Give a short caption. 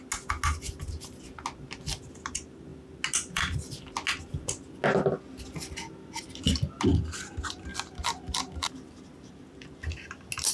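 Hand assembly of a 3D-printed plastic saw housing: a hex-key screwdriver clicking and scraping as it turns small screws, with scattered taps and knocks of plastic parts being handled, over a faint steady hum.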